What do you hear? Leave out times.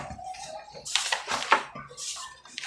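A thick stack of paper sheets being leafed through by hand.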